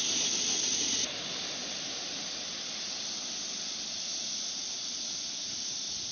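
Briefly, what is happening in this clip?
A loud, steady high drone of cicadas.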